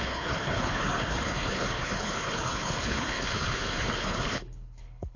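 Handheld gas torch burning with a steady hiss as its flame heats the hub of a harmonic balancer. It cuts off suddenly about four and a half seconds in.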